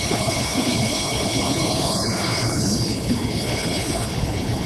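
Steady hissing background noise of a large indoor play hall, without clear separate events.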